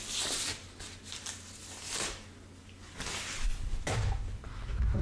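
Handling noises: a few brief rustling swishes, then soft low bumps and rumble in the second half.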